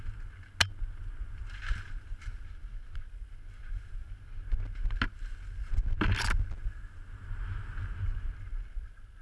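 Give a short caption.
Mountain bike rolling fast down a dirt singletrack.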